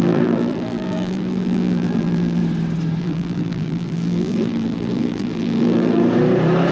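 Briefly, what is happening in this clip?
Dodge Charger Scat Pack's 392 Hemi V8 under acceleration.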